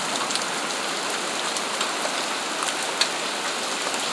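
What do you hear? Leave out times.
Steady rain falling during a thunderstorm.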